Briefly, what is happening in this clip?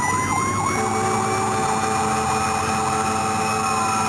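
Fire engine sirens on an emergency response. A wailing siren slowly falls in pitch, rises and falls again.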